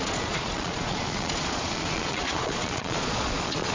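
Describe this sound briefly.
Steak sizzling on a metal grill grate over glowing coals in a firebox.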